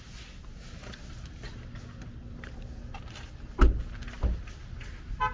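A car door thuds shut about three and a half seconds in, followed by a second thump half a second later, over a steady low hum. A short pitched beep sounds near the end.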